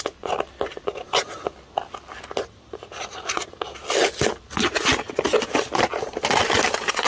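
Cardboard box being handled: flaps bent open and folded, with a quick run of clicks, rustles and crinkles that grows busier in the second half.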